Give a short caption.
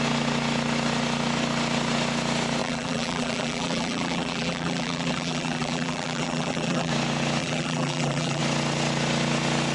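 Norwood LumberMate portable bandsaw mill at work: its gas engine running at high throttle while the band blade saws lengthwise through a poplar log.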